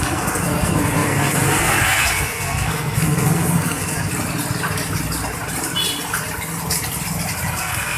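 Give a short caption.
Water from small waterfalls and a dolphin-statue fountain spout splashing steadily into a garden fish pond.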